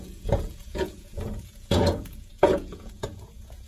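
Wire skimmer scraping and knocking against a metal paella pan about six times as pieces of chistorra sausage are stirred and scooped, over a light sizzle of the sausage frying in oil.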